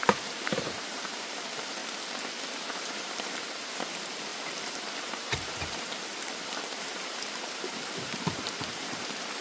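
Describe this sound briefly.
Steady rain shower falling, an even patter of drops.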